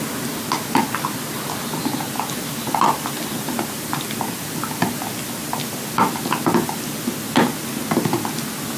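A Samoyed gnawing on a bone: faint, irregular crunches and clicks, scattered unevenly, the sharpest about two and a half seconds in and again a few seconds later.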